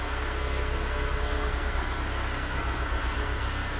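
A running engine: a steady low rumble with a fast, even pulse.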